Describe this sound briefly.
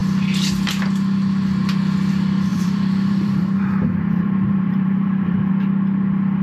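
Drain-jetting machine's engine running steadily while its high-pressure water jet hisses and rushes in the manhole.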